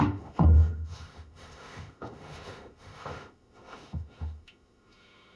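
A cloth rag rubbing and wiping inside the drain-filter housing of a front-load washing machine, cleaning out dirt. Two knocks come about half a second and half a second in, then a run of short wiping strokes that stops about four and a half seconds in.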